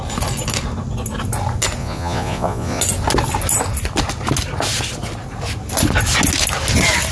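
Alaskan husky making small dog sounds while nosing and mouthing at the ground on patio tiles, with a run of short sharp clicks and taps that grows busier and louder over the last couple of seconds.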